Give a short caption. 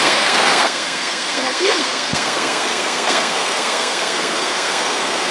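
Water rushing and splashing over the limestone tiers of a waterfall, a steady noise.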